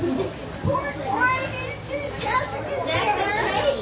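Several people talking over one another, lively overlapping voices calling out.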